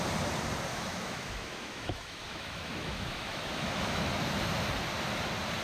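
Wind buffeting an action camera's microphone over the rush of surf, with gusts swelling and easing. A single short knock comes about two seconds in.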